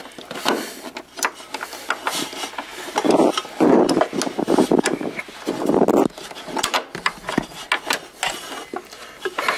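Scattered sharp metallic clicks and rattles as Fox-body Mustang parking brake cable ends and their equalizer are worked into a steel bracket by hand. From about four to nearly six and a half seconds in there is a stretch of rubbing and scuffing.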